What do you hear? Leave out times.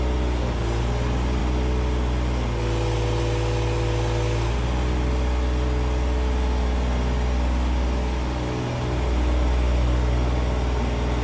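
Small skid steer's engine running, heard from the operator's seat, its speed stepping up and down several times as the machine is worked.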